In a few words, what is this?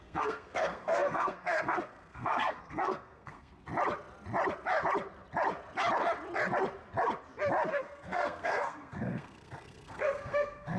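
dog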